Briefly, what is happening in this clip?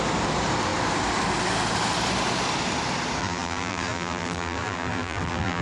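City street traffic noise.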